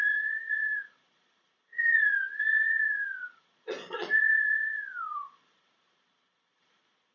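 A person whistling three long, nearly steady notes with short gaps between them. The third note slides down in pitch at its end. A brief rough noisy burst comes just before the third note.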